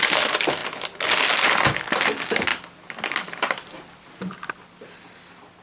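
Plastic anti-static bag around a motherboard crinkling and crackling as the board is handled and lifted out of its box. The crinkling is dense for about three seconds, then comes in a few short crackles and dies away about four and a half seconds in.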